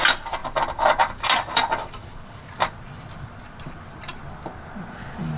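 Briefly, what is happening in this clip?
Irregular metallic clicks and taps from a fish wire and a square bolt plate being wiggled into a hole in a car's steel frame rail.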